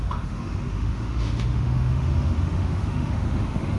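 Road traffic alongside the pavement: a steady low rumble of passing vehicles, with an engine's low drone standing out for about a second in the middle.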